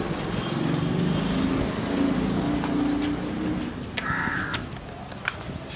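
A motor vehicle's engine passes along the street, rising in pitch as it speeds up. A crow caws once at the start and again near the end, and there are a couple of sharp clicks.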